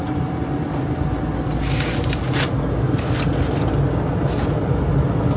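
Traeger Ironwood pellet grill running with its lid open, its fan giving a steady low hum. A few short clicks and rustles come around the middle as the foil-wrapped pork butt is set on the grate.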